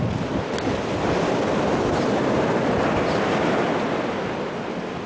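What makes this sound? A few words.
surf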